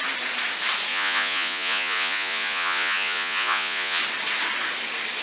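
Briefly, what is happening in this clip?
Steady hiss of rain, with short chirps and squawks scattered through it from caged pet birds, cockatiels among them.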